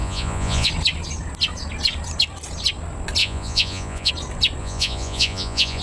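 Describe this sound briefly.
Birds chirping.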